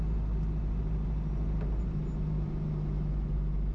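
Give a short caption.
Toyota Land Cruiser BJ73's 13B-T four-cylinder turbodiesel running steadily while driving, a low drone.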